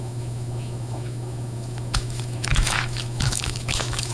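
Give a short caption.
Hands squeezing and stretching a glossy slime, giving a run of sharp wet pops and crackles.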